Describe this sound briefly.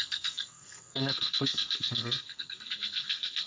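A chorus of small calling animals in a swamp.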